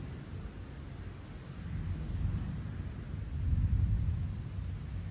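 Rolling thunder rumbling, swelling to its loudest about three and a half seconds in, over a steady hiss of rain.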